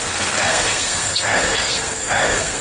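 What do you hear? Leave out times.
Nature ambience of a forest: a steady background hiss with scattered short, high bird chirps, about half a dozen single calls spread through.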